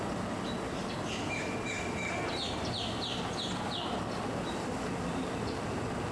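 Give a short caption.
Birds calling: scattered short chirps.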